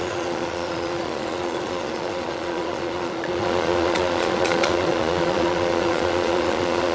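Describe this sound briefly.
Steady running of a workshop machine.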